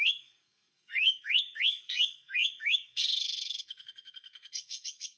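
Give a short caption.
Sooty-headed bulbul singing.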